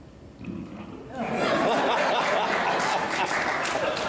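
An audience in a large hall bursts into loud applause and laughter just over a second in, after a brief low sound into the microphone.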